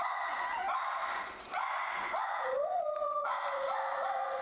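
Chihuahua crying in distress: a run of short, high-pitched whining yips, then, about two and a half seconds in, one long drawn-out whine. It is a hospitalized dog crying to go home with its owner.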